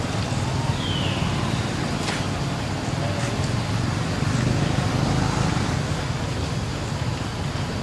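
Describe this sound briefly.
Steady low outdoor rumble.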